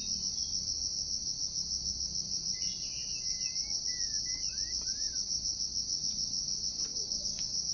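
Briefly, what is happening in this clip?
A steady, high-pitched insect drone runs throughout.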